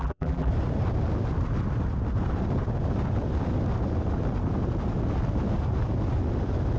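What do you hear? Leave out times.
Strong wind buffeting the microphone of a camera on a car at highway speed, a steady low rumble mixed with tyre and road noise.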